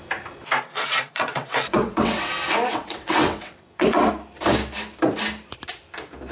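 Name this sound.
impact driver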